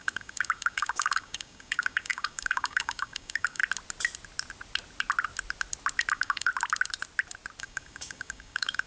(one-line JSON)
{"title": "Privas, France - Small stream", "date": "2016-04-24 06:40:00", "description": "In an underground iron mine, a small stream makes strange noises inside the gravels.", "latitude": "44.73", "longitude": "4.58", "altitude": "292", "timezone": "Europe/Paris"}